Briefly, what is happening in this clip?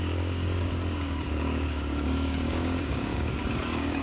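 ATV (quad bike) engines running as the machines ride along a rough trail, the engine note swelling now and then with the throttle.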